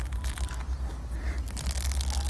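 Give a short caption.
Pomelo's thick rind and pith being torn and pulled apart by hand.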